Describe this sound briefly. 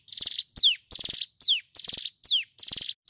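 Male ciblek gunung (mountain prinia) singing loudly.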